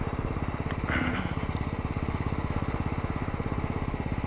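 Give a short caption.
Royal Enfield Classic's single-cylinder engine running at a steady pace under way, an even, rapid thumping beat.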